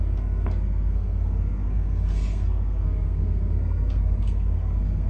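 Steady low hum, with faint rustles and clicks from a bouquet and ribbon being handled; a brief rustle about two and a half seconds in.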